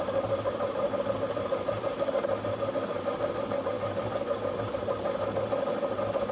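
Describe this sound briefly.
Holbrook C8 metalworking lathe running with the feed engaged through its gearbox: a loud, steady gear whine over a pulsing mechanical hum.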